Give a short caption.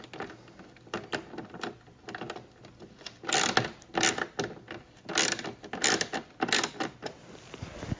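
Hand ratchet clicking in quick runs as the factory bolts are tightened, with pauses between runs and a few scattered single knocks.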